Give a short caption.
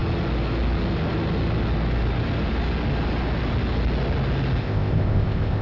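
A heavy engine running steadily, very loud and distorted, with a low hum under a dense wash of noise.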